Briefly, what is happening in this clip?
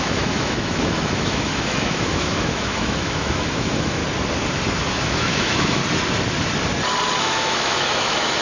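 Road traffic noise.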